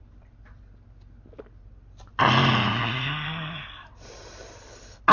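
A man reacting to a straight shot of gin: after a quiet swallow, a loud drawn-out vocal 'aah' of about a second and a half, then a hiss of breath forced out through clenched teeth, and a second loud cry starting near the end.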